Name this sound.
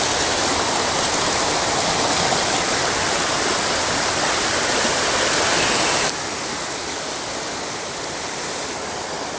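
stream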